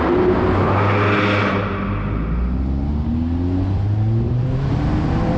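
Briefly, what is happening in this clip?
Car engine pulling hard.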